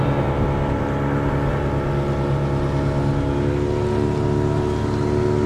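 Motorboat engine running steadily under way, a constant drone with the rush of water along the hull.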